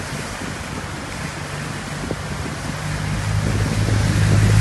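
Pickup truck engine running as it drives through floodwater toward the microphone, its low hum growing steadily louder from about one and a half seconds in, over a constant rush of moving water and wind noise on the microphone.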